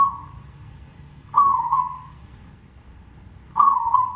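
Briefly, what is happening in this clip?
Zebra dove (merbok) cooing.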